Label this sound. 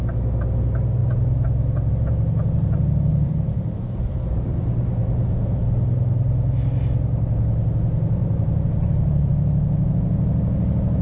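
truck engine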